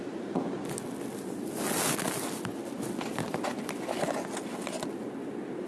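Handling noise from a phone being used: scattered taps and clicks, with a brief rustle about one and a half seconds in, over a steady low room hum.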